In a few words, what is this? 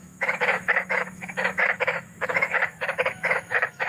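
frog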